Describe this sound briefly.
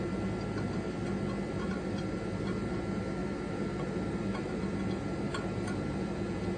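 Steady background hum throughout, with a few light metallic clicks from hand tools on the transmission's bell-housing bolts under the car.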